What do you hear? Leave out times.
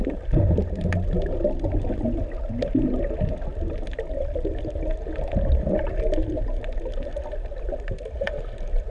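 Underwater sound picked up by a camera below the surface: muffled water movement and bubbling, with scattered faint clicks and a few soft thumps.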